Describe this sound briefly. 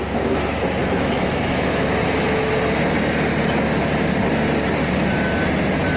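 Diesel engine and hydraulics of a CAT tracked excavator running steadily as it loads large rocks into a Volvo articulated dump truck.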